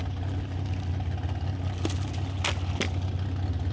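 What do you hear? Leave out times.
A steady low hum on a bass boat, with a few sharp knocks and clicks from gear on the deck.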